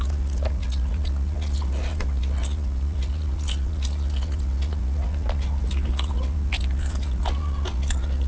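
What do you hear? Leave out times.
Close-miked eating sounds of rice and fish curry eaten by hand: chewing with scattered small, wet clicks from the mouth and fingers. A steady low hum runs underneath.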